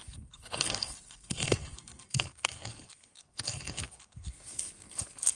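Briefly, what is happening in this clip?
A small hand digging pick chopping and scraping into dry, grassy soil, with the crunch of dirt and roots: several irregular strikes, digging out a metal detector target.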